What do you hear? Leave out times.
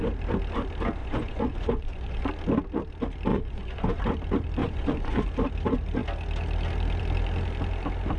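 Old flywheel jaw crusher crushing stones, with several bouts of rapid cracking and crunching rock over the steady running of the tractor engine that drives it by belt.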